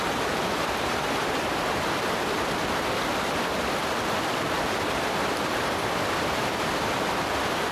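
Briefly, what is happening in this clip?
Steady rush of a fast-flowing river running over rocks and riffles, an even, unbroken sound of moving water.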